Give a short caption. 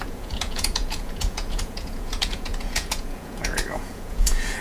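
Computer keyboard typing.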